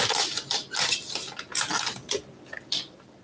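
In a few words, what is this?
card pack wrapper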